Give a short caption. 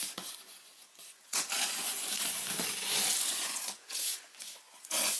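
A small blade slitting the packing tape along the seams of a cardboard box, with scraping and tearing in irregular strokes.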